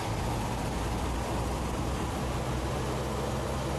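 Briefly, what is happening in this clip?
1968 Pontiac Firebird's 350 V8 idling steadily just after starting, running smoothly. It is a barn-find engine that has sat since 1983.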